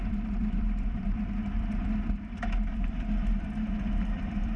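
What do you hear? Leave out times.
Motorcycle engine running at a steady cruise, heard from a camera mounted on the bike, with wind rushing over the microphone.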